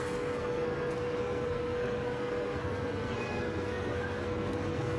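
Steady background din with a constant hum that does not change in pitch, and a few faint clicks.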